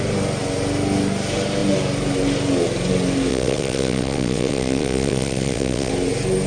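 Petrol walk-behind rotary lawn mower engine running steadily as it cuts grass, its pitch wavering slightly with the load.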